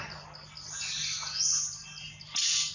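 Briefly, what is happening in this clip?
Forest ambience: birds chirping over a rapid, steady insect trill.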